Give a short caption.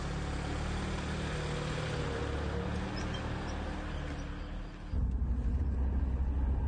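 A car engine running as the sedan pulls away and drives past.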